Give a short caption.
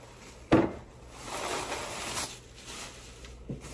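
Objects being handled and set down.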